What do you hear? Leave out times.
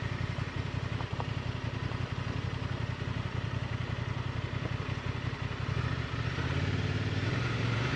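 Adventure motorcycle engine running at low speed on a gravel road, over a steady rush of wind and tyre noise.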